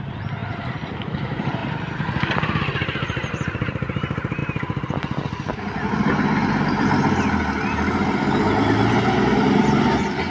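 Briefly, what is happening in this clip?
Road traffic at a crossroads.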